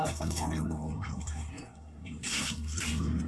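Wet mud squelching and sucking in a few short splats as a blade and bare hands dig into a razor clam burrow in soft mangrove mud.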